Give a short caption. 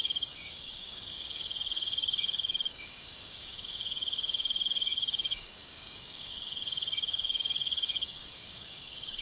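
Insects chirping.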